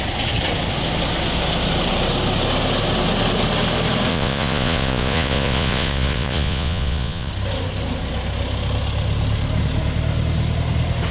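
Engine of a small rail vehicle running steadily as it moves slowly along a nearby track. It is a low hum, loudest about midway, dipping briefly and then rising again.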